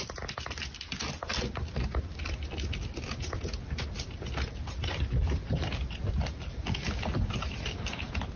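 Light, irregular clicking and scratching of a hamster's claws gripping a textured wall as it climbs, over a faint low rumble.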